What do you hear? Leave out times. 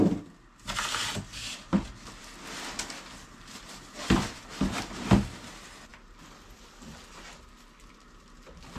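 Unpacking a boxed miter saw: the styrofoam packing insert and cardboard box scraping and knocking, with the plastic-wrapped saw being handled.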